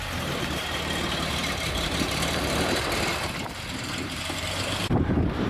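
Air-cooled Porsche 911 flat-six engine dropping back from a rev into a steady idle, with a short louder burst near the end.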